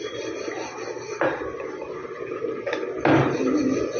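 Wooden rolling pin rolling out spinach puri dough on a metal rolling board: a steady rolling rumble with a few sharp knocks of the pin against the board, the loudest about three and a half seconds in.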